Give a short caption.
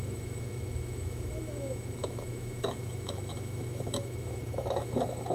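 Steady low electrical hum with faint high-pitched whine from the repair bench.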